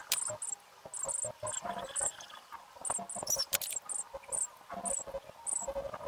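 A cricket chirping in short high-pitched bursts, over the scratching and occasional taps of felt-tip markers colouring on paper.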